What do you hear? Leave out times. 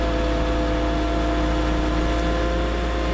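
Caterpillar C7 diesel engine of a Ford F750 bucket truck running steadily, with a steady whine of several tones, while the truck's hydraulics work the aerial boom.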